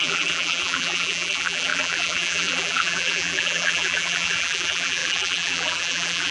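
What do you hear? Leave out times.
Steady splashing of water pouring into a fish tank from the inlet pipes of a recirculating aquaculture system.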